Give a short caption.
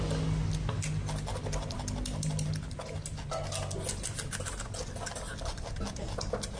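Eating by hand at a table of steel dishes: scattered small clicks and handling sounds.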